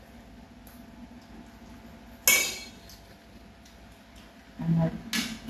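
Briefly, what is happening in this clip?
Chopsticks and spoons clinking against ceramic bowls and plates during a meal: a few sharp, ringing clinks.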